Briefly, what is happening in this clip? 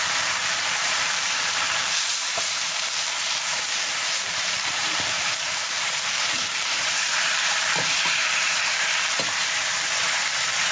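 Meat sizzling and frying in a black metal wok, a steady hiss throughout.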